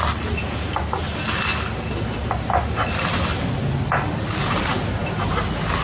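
Dried herb leaves crushed and rubbed by hand on a porcelain plate: dry crackling rustles about every second and a half, with a few sharp clinks against the plate.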